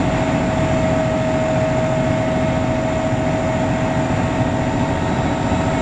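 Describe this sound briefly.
Service truck's engine running with its PTO-driven hydraulic pump whining steadily as the Liftmoore hydraulic crane is worked.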